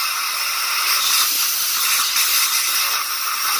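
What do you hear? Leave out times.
The recoil starter of a Honda GX35 four-stroke brush cutter is pulled over and over, cranking the engine with the spark plug out and a rag over the plug hole to drive cleaner out of the cylinder.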